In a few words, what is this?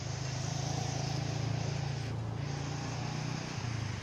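vehicle engine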